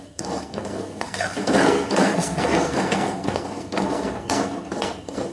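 Metal ladle scraping and knocking against a metal kadhai while stirring semolina roasting in ghee: a quick, uneven run of scrapes that gets louder about a second in.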